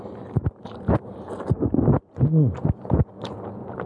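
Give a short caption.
Close-up chewing and mouth sounds of a man eating fried udon noodles with chopsticks.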